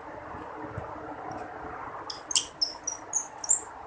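A quick run of about six high-pitched chirps, a bit under two and a half seconds in, over a steady low hiss. A few faint ticks come earlier.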